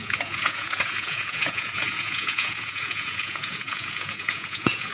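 Tilapia pieces frying in hot oil in a pan: steady sizzling with a fine crackle of spattering oil. A single small knock sounds about five seconds in.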